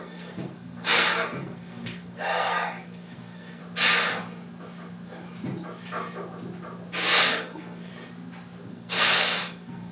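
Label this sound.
breathing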